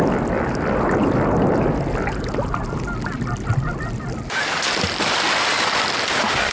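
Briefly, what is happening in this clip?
Muffled, honking animal calls with bending pitch over a low underwater rumble.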